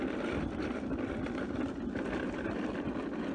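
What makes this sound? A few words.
cart wheels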